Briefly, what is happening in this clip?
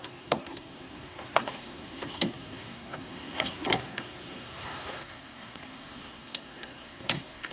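Irregular clicks, taps and light rattles of plastic parts and cable being handled as the new sliding-door cable and tensioners are fitted around the drive spool of a Honda Odyssey power sliding door motor, over a faint steady hum.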